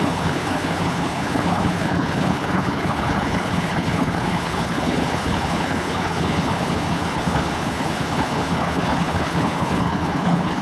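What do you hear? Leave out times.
Diesel engines of twin-engine CAT 657 scrapers working under load, a loud, steady heavy drone.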